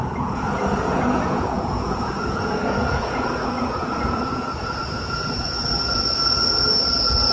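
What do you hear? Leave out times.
High-pitched motor whine from the FS1630ATC CNC router's spindle head as it moves away from the tool rack along the gantry after a tool change.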